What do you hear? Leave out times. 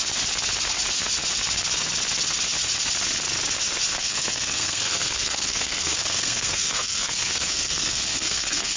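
Richpeace industrial tape binding sewing machine stitching binding tape onto the edge of a quilted pad, running steadily at high speed with a very fast, even needle rhythm.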